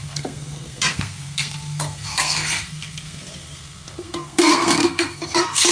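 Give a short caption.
Hot ghee tadka of browned garlic and asafoetida poured into cooked saag in an aluminium pressure cooker.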